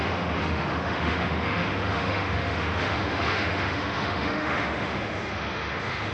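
Aircraft engine passing overhead: a steady drone with a low hum, loudest around the middle and easing a little toward the end.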